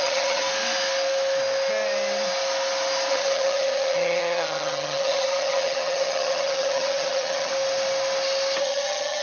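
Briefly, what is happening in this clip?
Fantom upright vacuum cleaner running at a steady pitch with a high whine.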